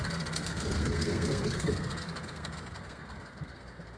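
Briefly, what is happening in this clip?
A P-47 Thunderbolt's Pratt & Whitney R-2800 18-cylinder radial engine runs steadily on its first start after months of sitting, clearing oil from the lower cylinders and supercharger.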